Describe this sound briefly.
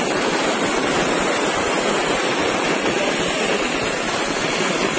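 Band saw cutting lengthwise through an old, weathered timber beam: a loud, steady hiss of the blade in the wood that holds even throughout.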